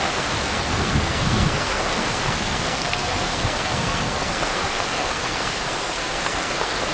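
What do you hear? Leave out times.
Steady rain falling.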